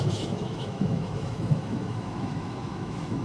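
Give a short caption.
Running noise of the Cassiopeia sleeper train's E26 series passenger coach heard from inside the cabin: a steady low rumble of the moving train, with a few sharp clicks.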